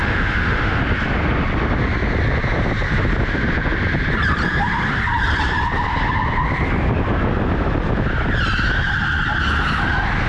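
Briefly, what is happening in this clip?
Electric go-kart lapping a smooth indoor track, heard on board: steady running and tyre noise, with the tyres squealing through corners in four stretches.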